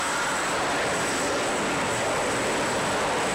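Jet engines of an Airbus A320-214 on the runway, its CFM56 turbofans making a loud, steady rushing noise with a thin high whine over it. It cuts off abruptly near the end.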